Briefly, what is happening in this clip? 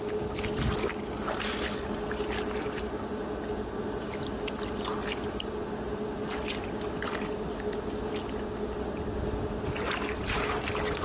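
Muddy water splashing and sloshing as hands dig and grope in a shallow flooded field, with several sharper splashes, over a steady hum with one constant tone.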